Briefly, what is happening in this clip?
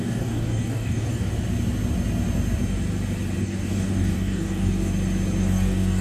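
Turbocharged, Honda K20-swapped Mazda RX-7 engine on a chassis dyno, heard from inside the cabin.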